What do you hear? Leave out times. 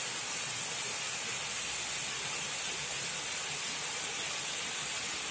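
Waterfall: water falling and splashing in a steady, hissing rush.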